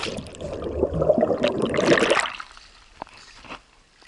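Lake water churning around a submerged body-worn camera just after a jump in, a loud rushing that dies away about two and a half seconds in.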